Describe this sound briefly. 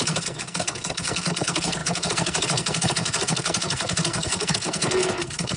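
Antique treadle sewing machine running fast, its needle stitching embroidery thread through fabric.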